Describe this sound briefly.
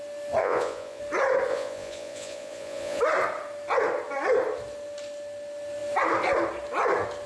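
Large black Labrador retriever barking at a running vacuum cleaner, in quick groups of two or three barks. Under the barks the vacuum motor whines on one steady tone.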